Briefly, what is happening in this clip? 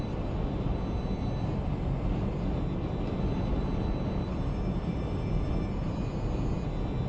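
Steady road and wind noise inside a 2016 Subaru Crosstrek's cabin at highway speed, a low, even rumble of tyres on pavement.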